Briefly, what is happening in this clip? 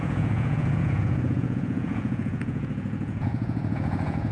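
Engine of a homemade 4x4 plantation hauler (ledok) on a PS100 truck chassis, running steadily under load as it drives over rough, overgrown ground.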